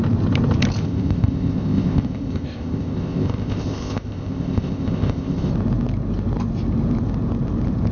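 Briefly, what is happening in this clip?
Car engine running with tyre and road noise, heard from inside the moving car as a steady low hum.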